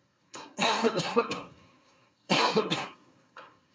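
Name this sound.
human voice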